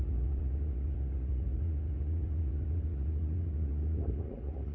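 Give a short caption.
Steady low engine rumble.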